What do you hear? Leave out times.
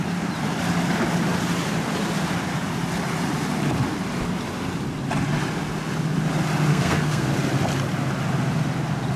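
Center console boat engines running past in an inlet.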